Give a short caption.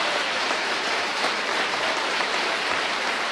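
Large audience applauding, steady dense clapping throughout.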